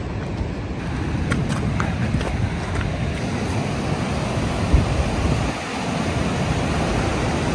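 Rushing river water, a steady noise that grows louder as the white water comes closer, with wind buffeting the microphone. A few crunching footsteps on gravel about one and a half seconds in.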